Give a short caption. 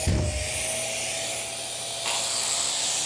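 A 4-inch angle grinder under a dust-extraction shroud cutting through tile, with a Bosch GAS 35 M AFC extraction vacuum running on the shroud's hose.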